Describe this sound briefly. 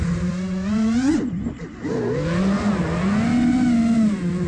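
The motors and propellers of a five-inch iFlight Nazgul Evoque F5 FPV quadcopter, whining and rising and falling in pitch as the throttle is worked in freestyle flying.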